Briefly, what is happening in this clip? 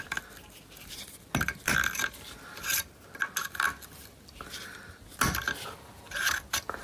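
Helicoil tang break-off tool worked into the freshly fitted coiled wire inserts to snap off their driving tangs: a string of sharp, irregularly spaced metallic taps and clinks.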